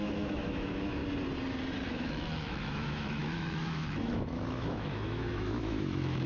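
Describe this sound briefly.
Dirt bike engine being ridden hard, its pitch rising and falling again and again as the throttle is opened and closed and the gears change.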